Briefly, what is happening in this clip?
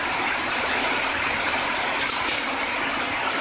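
Long-arm industrial sewing machine running steadily as it stitches binding tape onto heavy fabric.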